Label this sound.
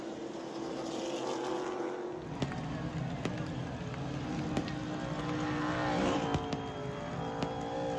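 race car engine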